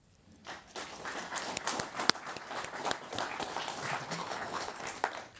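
Audience applauding: many hands clapping together, starting about half a second in and dying away near the end.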